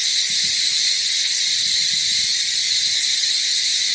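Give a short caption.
Steady, high-pitched insect chorus of cicadas or crickets buzzing without a break.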